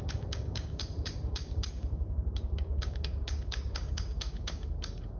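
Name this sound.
helicopter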